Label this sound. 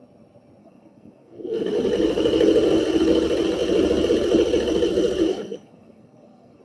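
sewing machine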